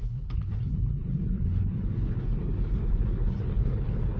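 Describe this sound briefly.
Steady low rumble of road, tyre and wind noise inside the cabin of a Tesla Model 3, an electric car, travelling at highway speed.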